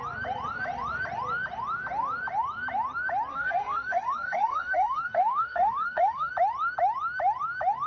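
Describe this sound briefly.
Ambulance siren sounding a fast yelp.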